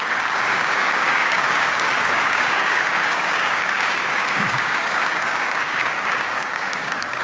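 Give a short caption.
Audience applauding.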